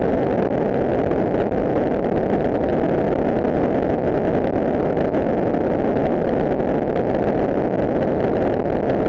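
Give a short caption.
Kawasaki ER-6n motorcycle cruising at steady highway speed: its parallel-twin engine's drone mixed with wind and road noise, loud and unchanging.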